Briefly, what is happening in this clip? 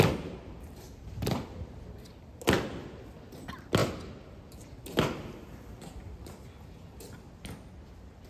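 Honor guard ceremonial drill.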